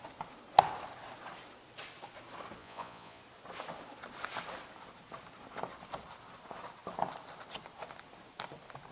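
Hands working a soft top's plastic rear deck retainer into its groove, with scattered soft clicks and rustles of the top's fabric. One sharper click about half a second in.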